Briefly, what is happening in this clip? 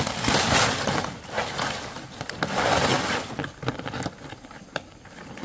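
Fresh fan-palm fronds rustling as they are carried, set down and spread out by hand, the rustle coming and going unevenly.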